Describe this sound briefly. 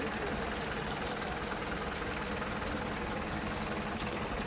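A vehicle engine idling with a steady low hum under faint voices.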